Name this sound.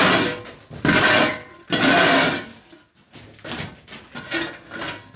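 shovel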